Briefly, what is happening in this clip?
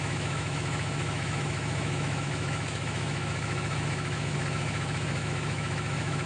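Band sawmill running steadily with a low, even drone as it saws a teak log.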